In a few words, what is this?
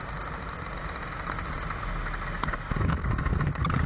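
paramotor engine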